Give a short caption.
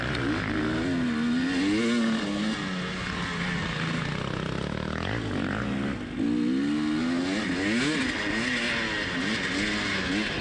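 A race vehicle's engine running hard, its pitch rising and falling again and again as it speeds up, shifts and slows.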